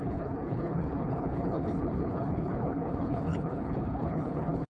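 Steady airliner cabin noise in flight: the engines and the air rushing past the fuselage, heard from inside the passenger cabin. It cuts off suddenly near the end.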